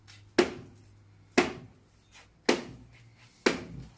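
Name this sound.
hammer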